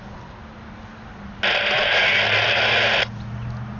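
A railroad scanner radio lets out a burst of static hiss about one and a half seconds in, cutting off abruptly after under two seconds, over a steady low hum.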